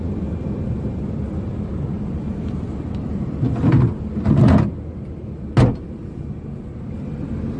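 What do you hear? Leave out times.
Steady low rumble of the Scania R truck's engine idling, heard inside the cab.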